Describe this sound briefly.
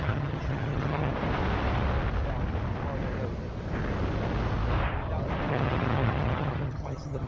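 Wind buffeting the microphone of a camera riding on a moving electric unicycle: a loud, steady low rumble of rushing air that eases briefly a few times.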